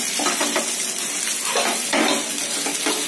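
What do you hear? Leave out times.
Maize-flour thepla sizzling in oil on a nonstick tawa, with a metal spatula scraping under them and clacking against the pan as they are flipped, about five sharp strokes spread through the steady sizzle.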